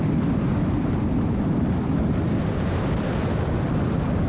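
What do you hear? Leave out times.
Honda VTX V-twin cruiser engine running steadily at road speed, under heavy wind noise buffeting the microphone.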